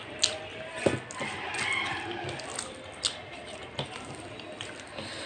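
Fingers squishing and mashing soft, sticky phena bhat (rice congee with ghee) on a steel plate, with a few sharp clicks against the plate.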